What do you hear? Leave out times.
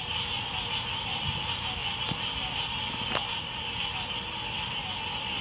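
Steady night-time insect chorus, a continuous high shrill with a low rumble underneath.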